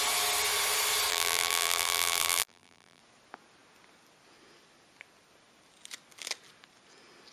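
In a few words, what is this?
electric motor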